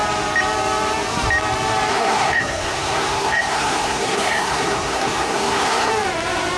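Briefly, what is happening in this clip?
Quadcopter drone flying overhead.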